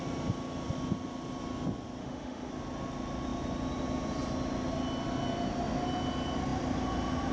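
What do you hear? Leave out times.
Station rail noise.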